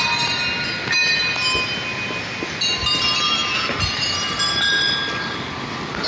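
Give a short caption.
Small brass temple bells struck one after another, about half a dozen strikes, each ringing on with several clear overlapping tones.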